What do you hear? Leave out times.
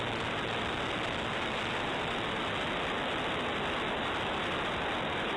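Loud, distorted rush of air over the microphone of a small camera strapped under the wing of a radio-controlled model plane in flight, with the drone of its motor and propeller underneath, changing pitch now and then.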